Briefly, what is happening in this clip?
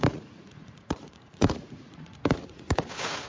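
Fireworks cakes and aerial shells going off in a long string of sharp bangs and crackling.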